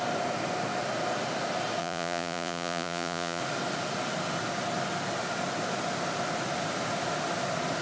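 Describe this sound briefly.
Loud, steady rush of air from the cooling fans and air handling of the Titan supercomputer's cabinets, with a couple of steady hum tones running through it.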